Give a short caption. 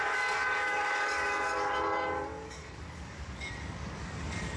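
Freight locomotive air horn sounding two long blasts.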